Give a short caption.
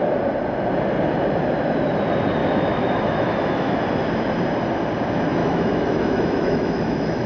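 Bombardier Flexity Outlook streetcar rumbling through the underground loop.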